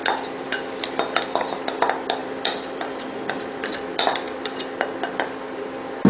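Wooden spatula scraping marinated chicken off a plate and knocking against the cooking pan: a string of light clicks and scrapes, with one louder knock about six seconds in.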